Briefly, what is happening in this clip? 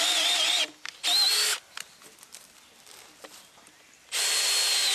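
Cordless drill with a long auger bit boring through a timber railway sleeper in two runs.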